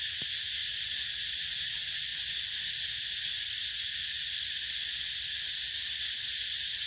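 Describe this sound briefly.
Loud, steady chorus of insects: a continuous high drone with no breaks.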